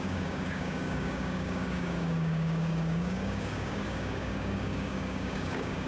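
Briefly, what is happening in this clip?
Heavy diesel construction machinery running.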